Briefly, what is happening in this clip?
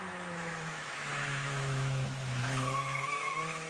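Several rally cars driven hard one after another, engines revving up and down through gear changes as each passes.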